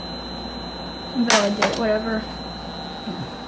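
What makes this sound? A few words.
computer keyboard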